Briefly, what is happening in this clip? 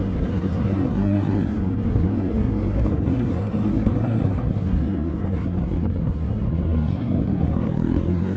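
Kawasaki KLX 125 dirt bike's single-cylinder four-stroke engine heard from on board while riding a trail, its pitch climbing and dropping again and again as the throttle opens and closes and it shifts gears.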